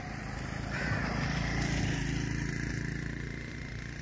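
Motorcycle engine passing by, growing louder to a peak about one and a half seconds in, then fading away.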